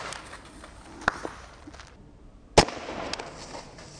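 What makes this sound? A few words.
air pistol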